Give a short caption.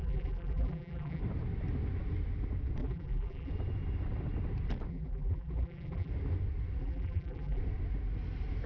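Wind buffeting the microphone of a camera on a moving road bicycle: a steady low rumble of rushing air.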